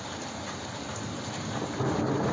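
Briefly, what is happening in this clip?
Thunderstorm: steady rain falling.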